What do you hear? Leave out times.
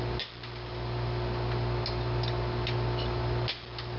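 Hand nibblers cutting a thin strip of brass: irregular sharp metallic clicks as the jaws bite, over a steady low hum.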